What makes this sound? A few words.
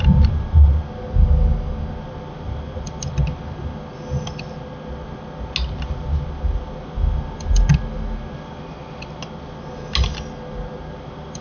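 computer keyboard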